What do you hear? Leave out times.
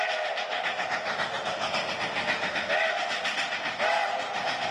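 Two narrow-gauge Mikado steam locomotives, K-37 and K-36, working a double-headed train up the grade with a rapid, steady exhaust chuff.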